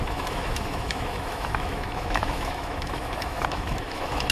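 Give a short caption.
Wind buffeting the microphone of a camera on a moving mountain bike, with tyres rumbling over a gravel track and the bike rattling on the rough surface.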